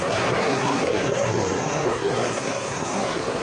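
Radio-controlled racing cars running laps on a track, their high-pitched motor whine rising and falling as they speed up, brake and pass.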